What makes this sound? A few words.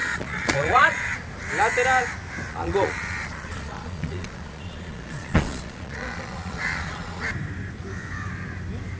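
crow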